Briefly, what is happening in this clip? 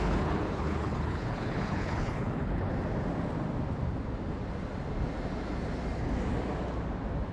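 Road traffic.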